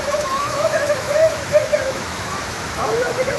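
Heavy rain falling steadily, a constant hiss of drops on the ground, with a person's voice faintly wavering under it in the first half and again near the end.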